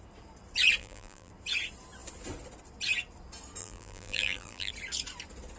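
Lovebirds giving short, harsh chirps, about six in all, with three coming in quick succession near the end.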